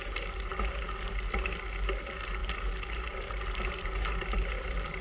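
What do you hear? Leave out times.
Bicycle rolling along a gravel road, heard from a handlebar-mounted camera: a steady low rumble of tyres on gravel with constant small rattles and ticks from the bike.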